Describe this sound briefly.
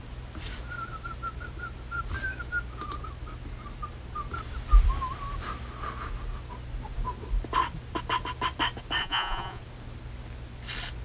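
A person softly whistling a wandering, unhurried tune.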